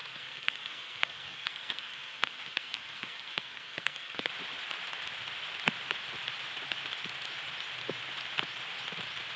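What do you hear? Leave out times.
Steady rain falling on foliage: an even hiss, with many separate drops ticking irregularly throughout.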